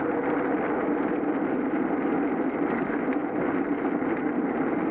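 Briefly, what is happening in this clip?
Steady rushing road and wind noise of a bicycle ride picked up by a bike-mounted camera.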